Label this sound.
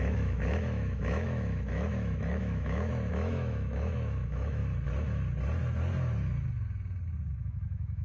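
motorcycle engine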